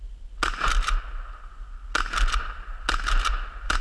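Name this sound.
shotgun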